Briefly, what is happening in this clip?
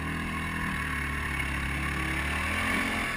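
Dirt bike engine revving and running as the bike rides a rough trail.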